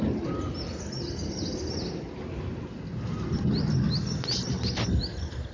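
Outdoor ambience: small birds chirping in short, high, curving notes over a steady low rumble. Two sharp clicks come about four and a half seconds in, and a dull thump follows near the end.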